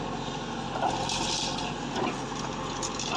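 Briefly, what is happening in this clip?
JCB 3DX backhoe's diesel engine running steadily as its bucket tears out and drops a dry thorny shrub: dry branches crackle and snap.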